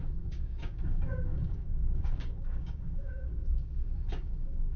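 Vario low-floor tram running, heard from inside the driver's cab: a steady low rumble with several sharp clicks as the wheels cross the points.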